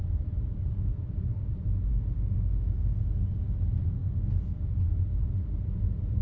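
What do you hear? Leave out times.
Steady low rumble of a train heard from inside the driver's cab, with scattered light clicks and a few brief squeaks.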